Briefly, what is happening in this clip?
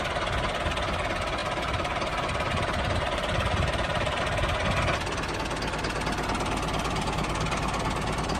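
Tractor engine running steadily, with an even low throb.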